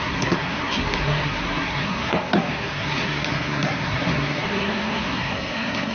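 Light plastic clicks and taps from a plastic action-camera mount and thumbscrew being fitted to a helmet's chin, two sharper clicks about two seconds in, over a steady mechanical hum.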